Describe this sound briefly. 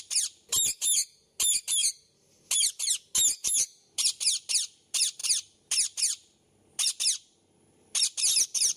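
Indian ringneck parakeet giving shrill, high-pitched chirping calls in quick runs of several notes, broken by short pauses.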